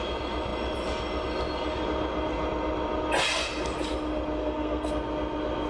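Freight train boxcars rolling past on the rails: a steady wheel-and-rail rumble with a thin steady squeal, and one louder clank a little over halfway through.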